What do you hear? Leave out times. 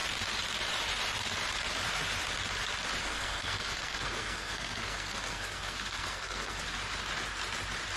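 HO-scale model E5 series shinkansen running along plastic sectional track, giving a dense, steady rattle of wheels on the rails with light clicking at the rail joints. The sound fades gradually as the train moves away.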